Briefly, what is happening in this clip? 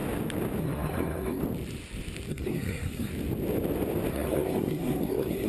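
Wind buffeting the microphone of a skier's camera during a fast downhill run in a snowstorm: a loud, unsteady, deep rumble with a few brief lulls.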